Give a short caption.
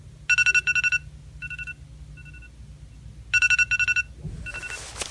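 Phone alarm ringing to wake sleepers.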